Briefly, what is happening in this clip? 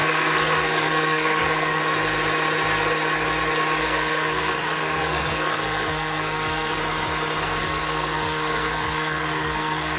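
Countertop blender motor running steadily at one speed.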